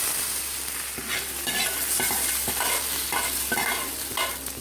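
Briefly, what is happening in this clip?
Hot tempering oil with mustard seeds, fenugreek, dried red chillies and curry leaves sizzling loudly as it hits the sambar.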